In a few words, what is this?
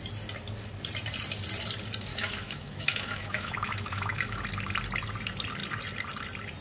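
whey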